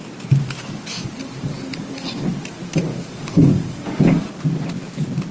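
Small craft scissors snipping around a stamped paper image: quiet, irregular snips and clicks of the blades cutting cardstock, with a few soft knocks from handling the paper, the loudest about three and a half seconds in.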